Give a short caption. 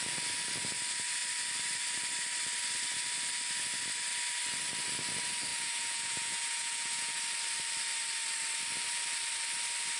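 Handheld electric angle grinder running steadily with an abrasive disc against bamboo, a constant high motor whine over a hiss.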